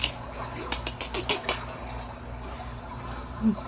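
Trickling, bubbly water sound from an aquarium fish video playing on the television, over a low steady hum, with a cluster of sharp clicks in the first two seconds.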